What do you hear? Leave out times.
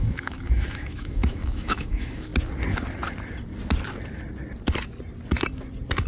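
A digging tool striking into hard ground again and again to dig out a metal detector target.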